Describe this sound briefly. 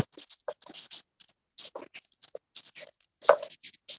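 Choppy, broken-up audio over an unstable video-call connection: short scratchy, clicky fragments of handling noise cut apart by gaps of dead silence as the connection drops out.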